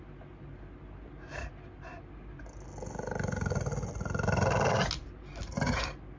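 English bulldog growling and grumbling: two short huffs, then a drawn-out growl that gets louder over about two seconds, and a short one near the end. The dog is agitated, spooked by its owner's crutch.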